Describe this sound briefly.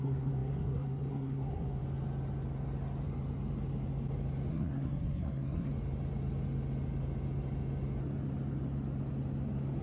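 Helicopter in flight heard from inside the cabin: a loud, steady drone of rotors and turbine engine with a constant low hum.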